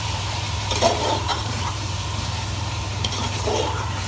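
Chicken pieces and ginger-garlic paste sizzling in hot oil in a pot while a spoon stirs them, scraping against the pot a few times.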